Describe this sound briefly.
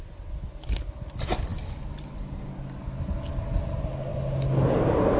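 An engine running, a steady low hum over a rumble.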